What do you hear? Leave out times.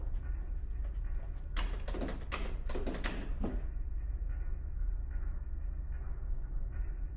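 A metal exit door shaken hard by its push bar.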